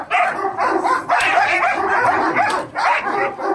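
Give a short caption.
Dogs barking excitedly and almost without a break, quick barks crowding one on another.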